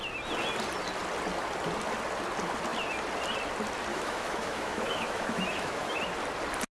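River water rushing steadily, with a few short high chirps over it. The sound cuts off suddenly near the end.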